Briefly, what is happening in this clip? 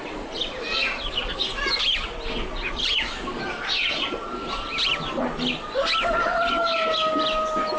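Small birds chirping continually, with a few longer drawn-out, wavering calls from farm animals such as goats or fowl.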